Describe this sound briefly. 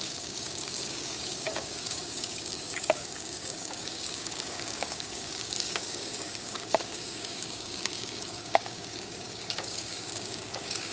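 Meat sizzling on a griddle over a two-burner camp stove.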